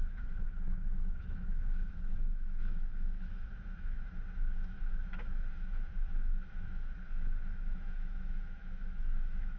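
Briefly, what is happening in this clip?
A pickup truck towing an off-road trailer along a dirt forest track, heard from a camera mounted on the truck: a steady low rumble of engine, road and wind noise, with a few short sharp knocks.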